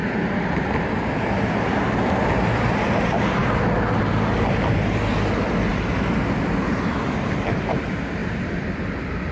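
Steady traffic rumble with a low hum, swelling in the middle and easing again, with a few brief faint squeaks.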